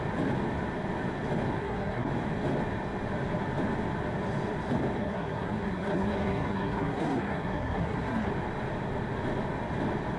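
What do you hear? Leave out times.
Meitetsu 1700 series electric multiple unit (Toshiba IGBT inverter) running at steady speed: a continuous rumble.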